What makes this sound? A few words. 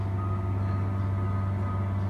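excavator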